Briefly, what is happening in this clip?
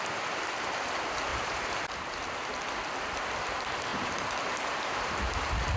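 Steady rain falling.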